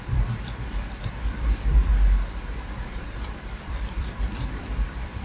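Wooden double-pointed knitting needles clicking and tapping lightly and irregularly as stitches are worked and cast off, with soft low bumps from the hands handling the work.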